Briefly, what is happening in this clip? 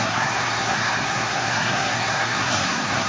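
Backhoe's diesel engine running steadily.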